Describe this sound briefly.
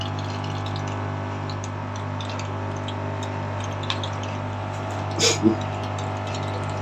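The small spray pump of an Arnica Hydra Rain Plus washing vacuum runs with a steady low hum while priming. A handful of sharp water spits and drips come from the nozzle. It is pumping weakly.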